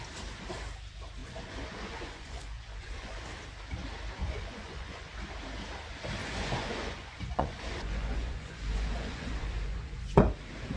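Stones knocking and scraping together as rocks are lifted and set onto a dry-stone wall on a pebble beach, over a steady wash of sea and wind rumble. There are two sharp stone-on-stone knocks, one about seven and a half seconds in and a louder one near the end.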